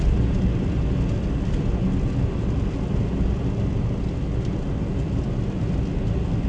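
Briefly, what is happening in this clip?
Car cabin noise while driving on a snow-covered road: a steady low rumble of engine and tyres.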